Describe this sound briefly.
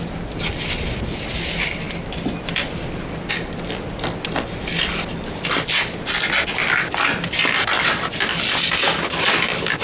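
Gift-wrapping paper being handled and pulled off a small box: rustling and crinkling, with many sharp crackles.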